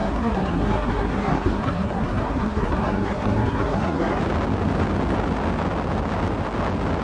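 Steady wind noise on the microphone over a low rumble, with no clear separate knocks or cracks, taken from a ship moving through broken sea ice.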